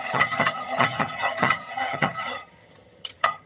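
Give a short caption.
Steel spoon scraping and clicking against a granite-coated nonstick kadhai as a little oil is spread around it.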